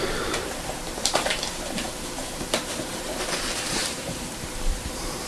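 Plastic shrink wrap being torn and peeled off a sealed box of trading cards: faint, scattered crinkles and crackles, with a slightly louder crackle about four and a half seconds in.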